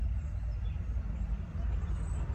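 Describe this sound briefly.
Outdoor ambience.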